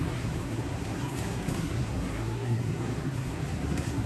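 Steady low rumble of street traffic and engines, with a few faint metallic clinks from a ladle against a metal tray about one and a half seconds in and again near the end.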